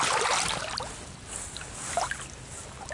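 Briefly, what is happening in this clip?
Pond water sloshing and gurgling around a wader's legs as a person wades in the shallows.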